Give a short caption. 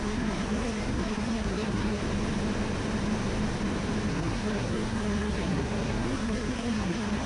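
Dubai Metro train standing at the station platform with its doors open: a steady low hum under an even hiss.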